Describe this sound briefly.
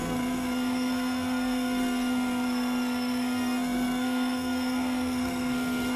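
Centrifuge motor and rotor whining as it spins up.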